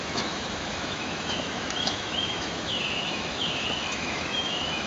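A series of short, high chirps, about two a second and several dropping slightly in pitch, starting about one and a half seconds in and going on, over a faint steady background hum.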